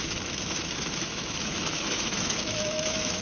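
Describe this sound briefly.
Heavy rain hitting the windshield of a moving car, a steady hiss with the wiper blades sweeping across the wet glass.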